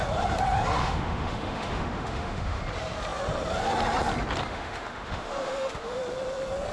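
Dirt bike being ridden: a motor whine that rises and falls in pitch several times as the bike speeds up and slows, over heavy wind buffeting on the microphone.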